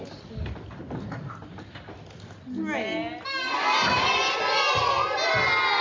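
A few dull thumps and murmur, then about halfway a voice slides up and down in pitch and a crowd of young children starts shouting and cheering together, loud and overlapping.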